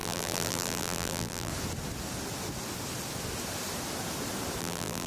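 Strong tropical-storm wind buffeting the microphone, with a steady rushing hiss and an uneven low rumble.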